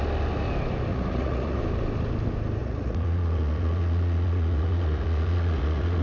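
Steady low drone of a motor vehicle driving, with an abrupt shift in tone about three seconds in.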